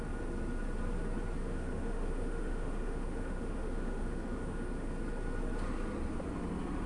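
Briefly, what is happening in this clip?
Vehicle engine idling, heard from inside the cab: a steady low rumble with a faint hum that swells slightly a couple of times.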